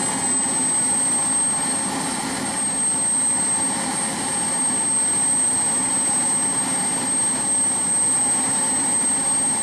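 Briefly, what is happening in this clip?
JetCat P-60 model jet turbine running steadily on the ground: a continuous rush of exhaust with a steady high-pitched whine above it.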